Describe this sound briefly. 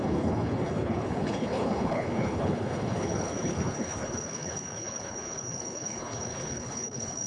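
Freight train of enclosed double-deck car-carrier wagons rolling past close by, its wheels running loudly and steadily on the rails.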